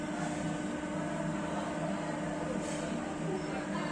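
A steady machine-like hum with a constant low tone over a background rush, unchanging throughout.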